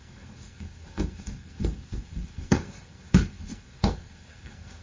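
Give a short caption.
Hands patting and pressing soft roti dough flat on a countertop: a dozen or so soft, irregular pats.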